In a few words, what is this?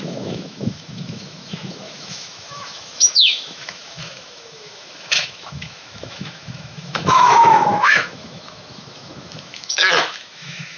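bird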